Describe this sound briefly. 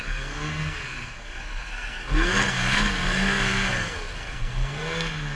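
Lynx Boondocker 800 snowmobile's two-stroke engine revving up and down as it ploughs through deep powder.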